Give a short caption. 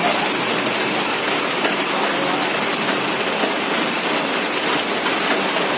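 Heavy rain falling steadily on a road, an even hiss throughout.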